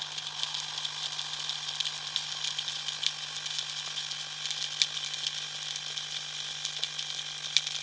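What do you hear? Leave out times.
Underwater ambience: a dense, continuous crackle of small clicks over a steady low hum.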